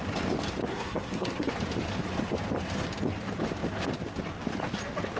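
Inside a vehicle driving on a rough dirt track: a steady low rumble of engine and tyres, with irregular knocks and rattles as the vehicle jolts over ruts and bumps.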